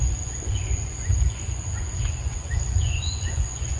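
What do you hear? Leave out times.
Outdoor forest ambience: a steady high-pitched insect drone, scattered short bird chirps and a low, uneven rumble.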